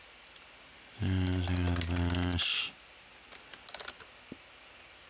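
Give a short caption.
Typing on a computer keyboard.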